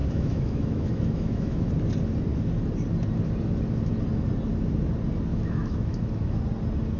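Steady, loud rumble of an Airbus A330-300 heard inside its passenger cabin, the noise of its General Electric CF6-80E1 engines and the airframe, with a steady low hum running through it.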